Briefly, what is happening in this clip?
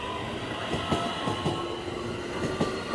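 An electric commuter train pulls away, its traction motors giving a rising whine of several tones while the wheels click over rail joints.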